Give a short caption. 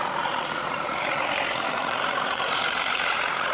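Diesel locomotive hauling passenger coaches past close by: the engine running under power, with the wheels and coaches rolling over the rails, growing louder as it nears.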